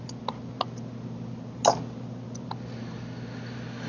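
A few light, sharp clicks in near silence, with one louder knock about two seconds in: taps of a drawing-tablet stylus and keyboard key presses, over a faint steady low hum.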